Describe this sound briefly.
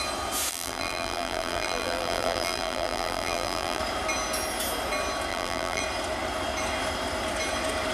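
Norfolk Southern diesel locomotives rolling slowly past at close range.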